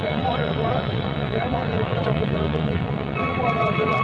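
A man speaking Telugu into a bank of press microphones over a steady din of street and crowd noise. A steady high tone sounds for about a second near the end.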